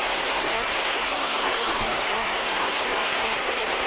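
Steady rush of running water, like a stream, with a faint low thump about one and a half seconds in.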